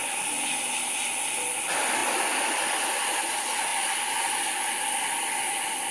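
Heat gun blowing hot air steadily at a small brass part, warming it so engraver's wax melts into the engraved numbers. The rush of air grows fuller about one and a half seconds in.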